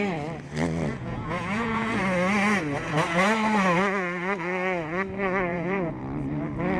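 Enduro dirt bike engine revving hard as it races past close by, its pitch rising and falling again and again with throttle and gear changes.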